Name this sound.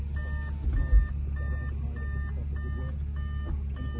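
car engine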